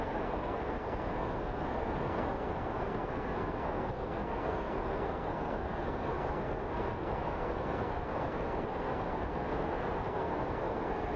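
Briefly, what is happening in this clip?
Steady road and wind noise of a vehicle driving along a highway, an even rushing sound that does not change.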